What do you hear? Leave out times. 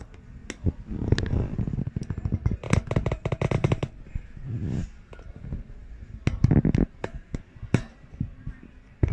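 Hands handling a Dell Latitude 7280 laptop on a workbench.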